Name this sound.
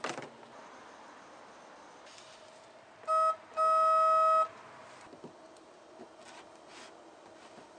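horn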